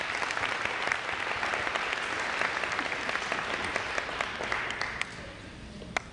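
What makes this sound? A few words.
audience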